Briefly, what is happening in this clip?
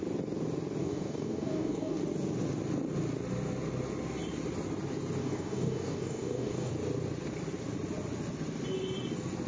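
KTM Duke single-cylinder motorcycle engine running while riding, its note rising and falling with the throttle, mixed with the engines of other motorcycles close ahead.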